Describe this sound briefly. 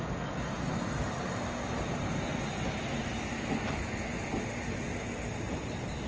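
Kintetsu electric train pulling out of the station and picking up speed. A low motor hum rises slowly in pitch, and the wheels clack over rail joints.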